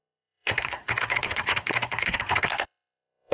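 Rapid typing: a quick, irregular run of key clicks lasting about two seconds, which stops abruptly.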